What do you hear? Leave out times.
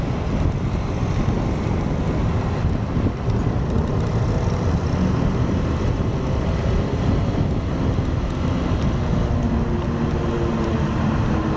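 Motorcycle riding on the road, heard through a helmet camera with heavy wind rush.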